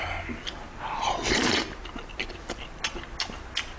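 Close-miked eating of a spoonful of seafood fried rice with black bean sauce: a loud mouthful about one and a half seconds in, then chewing with sharp mouth clicks about three a second near the end.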